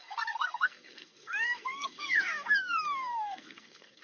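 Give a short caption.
Children shouting and squealing while splashing in a shallow pool of muddy water.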